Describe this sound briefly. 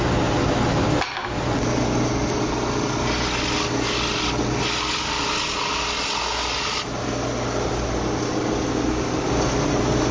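Drill press running steadily with a Forstner bit boring a bearing pocket into a wooden plate.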